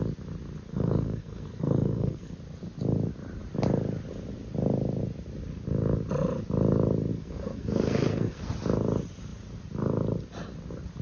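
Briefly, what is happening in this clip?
A domestic cat purring steadily while being stroked.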